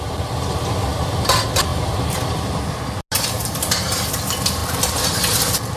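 An egg frying in hot oil in a stainless steel wok, sizzling steadily and sizzling louder about three and a half seconds in, while a metal spoon scrapes and clicks against the pan as it breaks up the egg.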